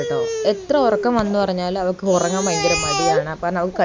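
A baby crying, loudest and highest-pitched for about a second past the middle, with an adult's voice going on alongside.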